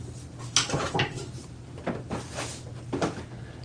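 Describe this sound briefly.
Scattered light knocks and clatter of bowls and utensils being moved about on a kitchen counter, over a low steady hum.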